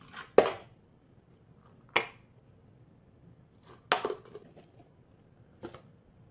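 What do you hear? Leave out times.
A small dog pawing and nosing at a tin can and a cardboard box on a glass tabletop: scattered light scrapes and taps, about five of them short and sharp, with quiet gaps between.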